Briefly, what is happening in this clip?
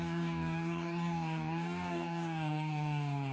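Long-bar chainsaw cutting into the base of a large old-growth fir, its engine held at high revs under load.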